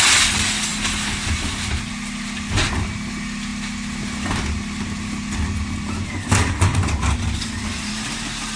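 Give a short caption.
Dennis Elite 6 refuse truck running with a steady hum while its Terberg OmniDEKA lift tips wheelie bins into the rear hopper.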